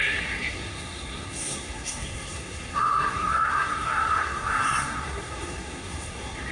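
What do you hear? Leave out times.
Small songbirds singing and calling in short separate phrases, including fast runs of chirps and a series of repeated looping notes.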